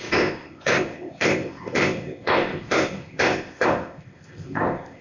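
A regular series of sharp knocks, about two a second, each ringing briefly. They stop about four seconds in, and one more knock comes a second later.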